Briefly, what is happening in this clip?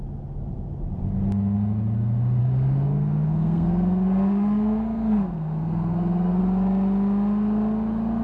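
Supercharged 6.2 L LSA V8 of a 2015 Cadillac CTS-V Coupe accelerating up through the gears.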